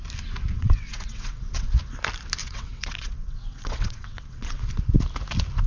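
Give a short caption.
Footsteps on a paved garden path: irregular scuffs and sharp clicks throughout.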